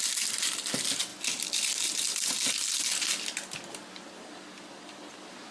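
Coin packaging being unwrapped by hand: a dense run of crinkling and crackling for about four seconds, then only a faint steady hum.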